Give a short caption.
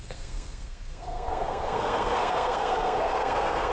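A person breathing slowly.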